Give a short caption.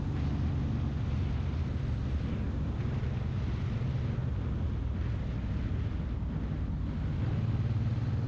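Suzuki M109R's large V-twin engine running under way.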